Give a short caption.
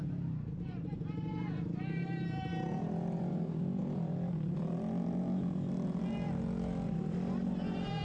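Ported Vespa Matic scooter engine revving while riding.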